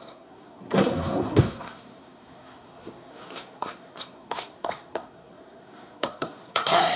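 Metal spoon clattering and scraping in a tray of seasoned flour as the flour is spooned over a piece of steak: two short clatters early on, a run of light clicks and taps in the middle, and another brief clatter near the end.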